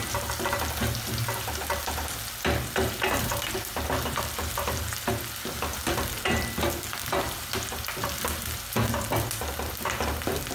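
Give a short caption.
Sliced red onions sizzling as they fry in a stainless steel pan. A wooden spoon stirs them, knocking and scraping against the pan at irregular moments. The onions are being cooked until golden brown.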